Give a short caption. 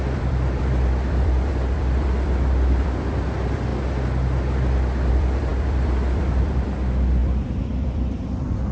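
Passenger ferry's engine droning low and steady under the rushing wash of water churned up by the boat.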